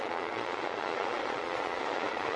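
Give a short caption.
Freight train of open wagons rolling across a concrete viaduct.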